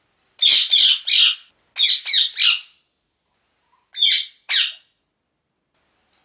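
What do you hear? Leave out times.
Rose-ringed (ringneck) parakeet giving short, harsh, high-pitched calls in about ten bursts, each of one call or a quick run of two to four, with silent gaps between.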